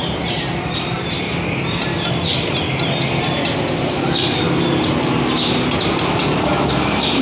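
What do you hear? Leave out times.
Papaya leaves stir-frying in a wok on a gas stove.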